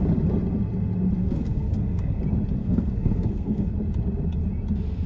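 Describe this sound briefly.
Airliner cabin during the landing roll.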